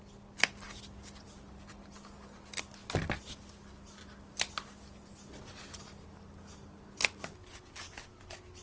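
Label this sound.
spray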